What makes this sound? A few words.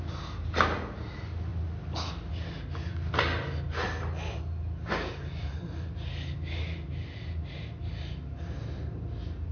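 breathing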